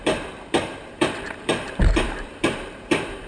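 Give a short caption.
Kayak being paddled.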